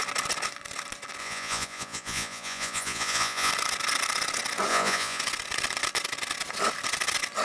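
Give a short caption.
Craft knife cutting around the dust cap of an Altec Lansing 846B woofer, played back sped up.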